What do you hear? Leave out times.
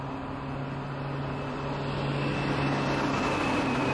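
A car driving along a street, heard from inside the cabin: a steady engine hum under tyre and road noise.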